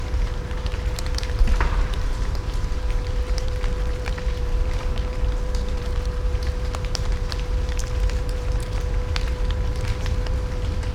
Franzosenweg, Halle (Saale), Deutschland - rain on leaves and drone
Halle, Franzosenweg, rainy Monday night, rain falls on autumn leaves, a seemingly electrical drone is all over the place, could't locate it.
(Sony PCM D50, Primo EM172)
24 October 2016, ~22:00